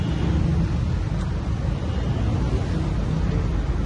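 Steady low rumble of motor vehicles in the street, with no distinct events.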